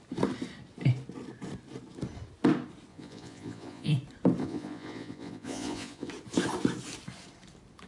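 A ribbon being untied and pulled off a cardboard gift box: scattered rustles and light taps of hands on the box. There is one sharp click a little under two and a half seconds in.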